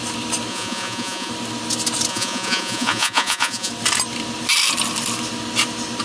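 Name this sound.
metal lathe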